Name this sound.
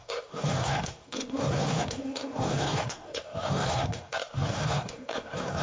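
file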